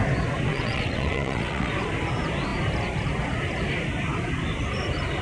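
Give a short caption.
Airbus A330-343's Rolls-Royce Trent 700 jet engines at taxi power, a steady low rumble.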